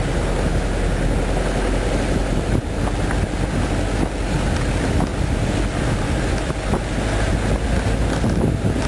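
Steady wind noise on the microphone over the running noise of a moving vehicle.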